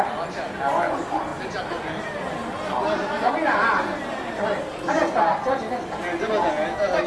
Zuoying District - soundwalk
walking in the Sunset Market, Sony ECM-MS907, Sony Hi-MD MZ-RH1